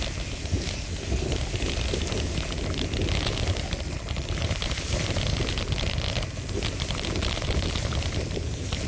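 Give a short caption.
Mountain bike rolling fast over a dirt trail covered in dry leaves: wind buffeting the microphone, with the tyres crackling through the leaves and scattered clicks and knocks as the bike goes over bumps.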